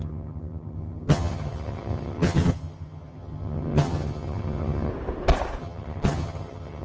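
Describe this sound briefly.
La Rosa Artist Fireworks aerial shells bursting in a steady string.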